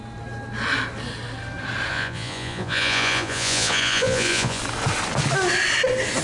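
A frightened woman's shaky breathing and whimpering, faint at first and louder from about two seconds in, with a couple of sharp clicks.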